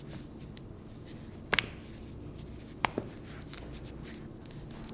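Hands rustling while a chiropractor works a patient's foot and ankle, with a few sharp joint pops from the foot: a quick double pop about one and a half seconds in, another about three seconds in, and a fainter one near the end.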